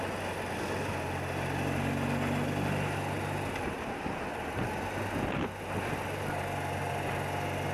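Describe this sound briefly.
Engine of a 30-year-old BMW motorcycle running steadily at road speed, heard from the saddle over a rush of wind noise.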